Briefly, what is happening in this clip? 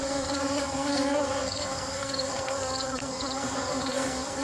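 Honeybees buzzing around an opened top-bar hive, a steady hum, with scattered short clicks and knocks throughout.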